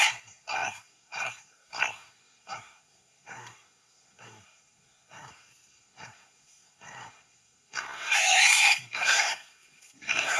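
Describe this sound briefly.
A pig being held down grunts in short, repeated bursts.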